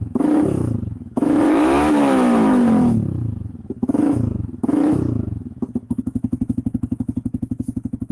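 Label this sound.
motorcycle exhaust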